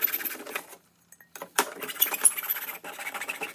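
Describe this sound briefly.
Hand file rasping in quick back-and-forth strokes across the cut edge of metal square tubing, smoothing the rough edges of a freshly ground notch.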